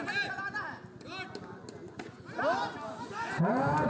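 Crowd and players' voices shouting and chattering over one another, with a man's louder voice breaking in near the end.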